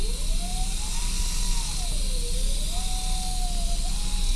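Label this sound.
dental handpiece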